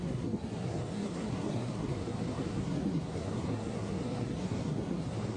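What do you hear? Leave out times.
Steady roar of rushing water from Niagara's Horseshoe Falls, with wind buffeting the microphone.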